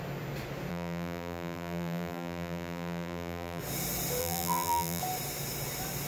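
Empty ballast hopper wagons of a freight train rolling past close by: steady rolling noise of steel wheels on rail. A few short beeps of differing pitch sound about two-thirds of the way through.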